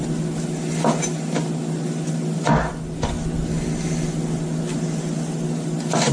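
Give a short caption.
Chef's knife chopping broccoli on a wooden cutting board: about a dozen sharp knocks of the blade on the board, spaced irregularly, over a steady low hum.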